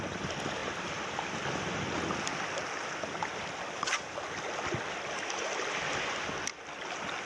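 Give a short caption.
Small waves washing over rocks in shallow water.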